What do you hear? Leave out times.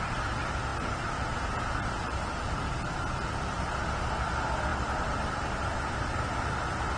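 Steady outdoor background noise at the nest camera's microphone: a constant hiss with a low rumble underneath.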